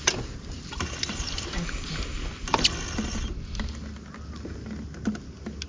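Scattered light clicks and knocks of fishing gear being handled on a boat deck, over a low steady rumble.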